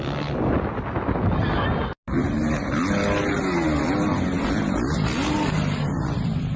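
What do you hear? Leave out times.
Dirt bike engines in three short clips cut one after another.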